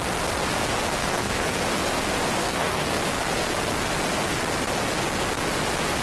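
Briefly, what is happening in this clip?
Heavy wind rush on the microphone of a camera riding on a Honda Deauville NT650V motorcycle, with little else to be heard.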